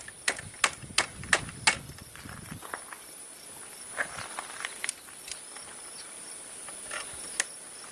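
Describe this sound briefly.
Small hammer tapping a Maxi-ball down into the muzzle of a black-powder muzzleloading rifle.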